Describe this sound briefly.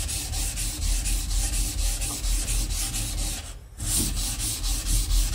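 A left-handed Ginsan stainless steel kitchen knife being stroked back and forth on a Shapton Kuromaku whetstone.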